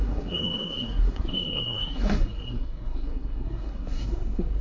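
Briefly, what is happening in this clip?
Inside a subway car.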